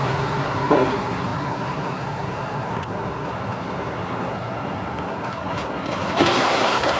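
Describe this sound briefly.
Excavator's diesel engine running steadily under load while its bucket rips into a timber building.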